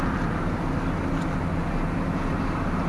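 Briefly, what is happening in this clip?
MAN TGS 33.480 tractor unit's six-cylinder diesel engine running on the move, heard inside the cab over steady tyre and road noise that swells a few times.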